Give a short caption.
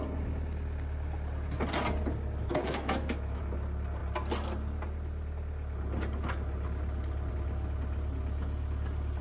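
Cat 307 mini excavator's diesel engine running steadily.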